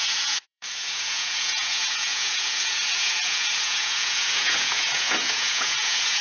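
Ground beef sizzling in hot oil in a stainless-steel frying pan over high heat as small pieces are dropped in: a steady hiss that cuts out for a moment about half a second in, with a few light knocks in the second half.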